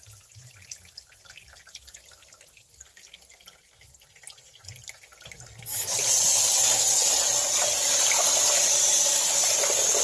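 Kitchen faucet turned on about five and a half seconds in, water running hard into the sink over a raw turkey in a foil roasting pan. Before that there are only faint small clicks.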